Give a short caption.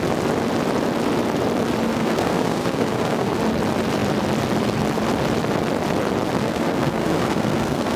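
3DR Solo quadcopter's four motors and propellers running steadily in flight, with a faint hum that comes and goes, under heavy wind rush on the onboard camera's microphone.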